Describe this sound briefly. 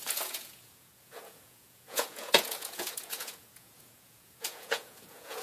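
Cat rolling and squirming in fresh, loose cat litter in a plastic litter box: irregular bursts of granules scraping and shifting, with quiet gaps between.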